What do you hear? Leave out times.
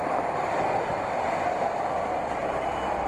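GAZ-66 army truck's engine running under load as it drives through deep mud and water, under a steady rushing hiss.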